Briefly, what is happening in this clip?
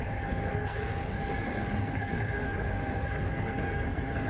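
EMD F40-hauled passenger train running on the rails, heard from its open rear platform: a steady rumble of wheels and diesel locomotive, with a few brief pitched tones over it.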